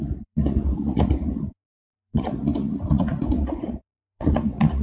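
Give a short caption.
Computer keyboard keystrokes and mouse clicks and wheel scrolling.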